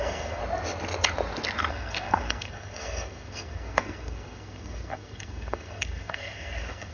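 Close-miked eating of spicy instant noodles: slurping and chewing mouth sounds, with scattered sharp clicks from chopsticks against the bowl.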